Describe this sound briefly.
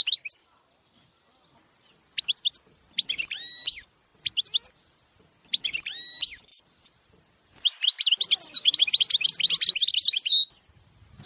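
A caged finch singing.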